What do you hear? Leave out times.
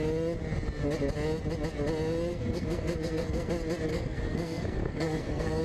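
KTM EXC 125 two-stroke dirt bike engine revving while riding, worked with short partial-throttle blips for a 'tune game' sound.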